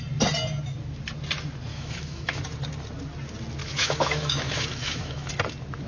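Brittle objects being smashed as a shrine is wrecked: a string of sharp clinks and breaking cracks at irregular intervals, over a steady low drone.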